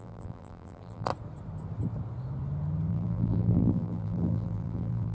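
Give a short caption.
Diesel freight locomotives G512 and VL360 running with a steady low engine drone.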